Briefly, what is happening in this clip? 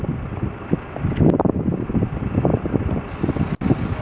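Street ambience: a steady low rumble with indistinct voices talking at a distance, too faint to make out words.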